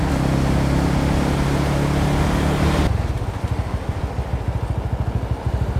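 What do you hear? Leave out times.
Motorcycle engine running steadily while riding, with wind rushing over a helmet-mounted microphone.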